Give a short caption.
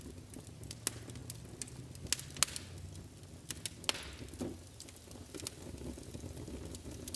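Wood fire crackling.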